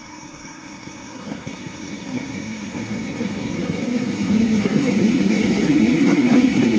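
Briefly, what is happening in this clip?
Electric multiple-unit passenger train approaching and running in alongside the platform.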